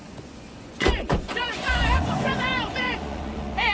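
A car door slams shut about a second in, then the car's engine runs with a steady low hum under a man's muffled shouting.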